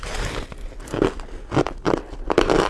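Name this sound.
ice chewing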